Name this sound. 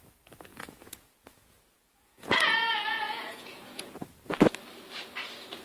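camera handling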